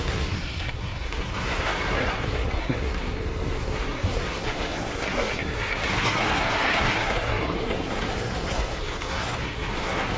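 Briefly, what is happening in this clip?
Wind buffeting the microphone of a skier's camera on a fast downhill run, over the hiss of skis sliding on snow that swells and fades through the turns.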